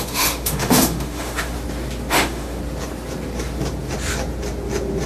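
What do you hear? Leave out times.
A few scattered sharp clicks and knocks from grooming scissors and a hand brush working through a dog's matted tail.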